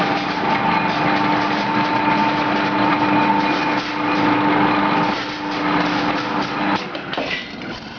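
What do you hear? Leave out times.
Strip straightening and feeding machine of a steel cut-to-length line running, a steady motor whine over rattling metal.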